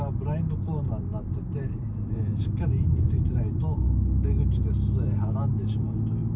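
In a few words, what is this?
car engine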